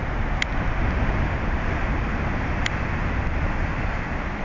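Steady noise of surf churning against a rocky sea cliff, mixed with wind buffeting the microphone.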